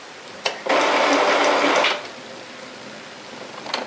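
Epson Stylus S22 inkjet printer running its power-on initialisation: the print carriage mechanism runs for a little over a second, with a click just before and another near the end.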